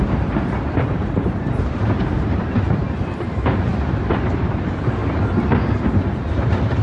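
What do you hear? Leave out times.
Aerial fireworks going off.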